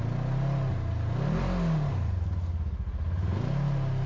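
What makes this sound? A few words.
UTV engine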